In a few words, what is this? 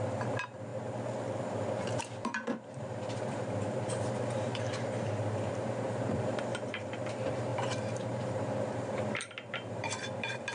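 dishes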